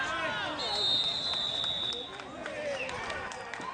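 Spectators yelling and cheering over one another during a football play, with a whistle blown once, steadily for about a second and a half, near the start.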